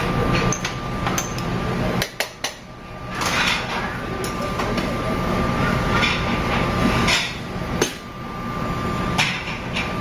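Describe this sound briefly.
Irregular knocks and clicks of a metal spoon against a pan as grits are spooned out onto a plate, over a steady kitchen hum.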